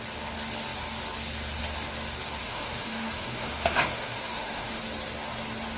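Metal spoon knocking twice in quick succession against the aluminium pan or glass baking dish about four seconds in, while coconut-milk sauce is spooned over fried fish. Beneath it a steady hiss with a faint hum.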